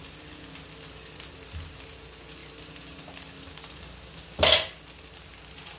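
Liver pieces frying in oil in a nonstick pan with a steady low sizzle under a faint hum. About four and a half seconds in comes one sharp clack as the measuring spoon knocks against the pan while turmeric is tipped in.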